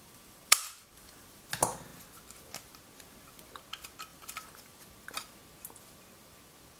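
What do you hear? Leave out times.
Sharp metallic clicks and clinks as a flat screwdriver pries at the saw cut in the metal housing of a SICK EFS50 motor feedback encoder and the casing is worked loose.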